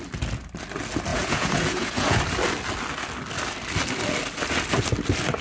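Plastic bubble mailer crinkling and rustling as it is slit open with a knife and a hand reaches inside it.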